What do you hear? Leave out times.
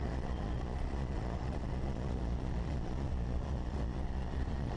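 Steady rush of wind and road noise from a motorcycle riding in traffic, with its engine running underneath.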